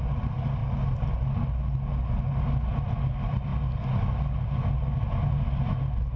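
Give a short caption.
Steady rush of wind and road noise on a bike-mounted camera while a road bicycle rides at race speed on wet roads, with a few faint clicks.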